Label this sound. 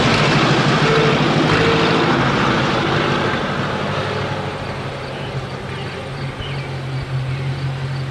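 truck engine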